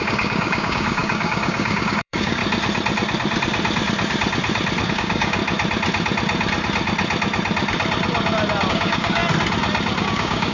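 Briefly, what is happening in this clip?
Concrete mixer's engine running steadily, with an even pulse.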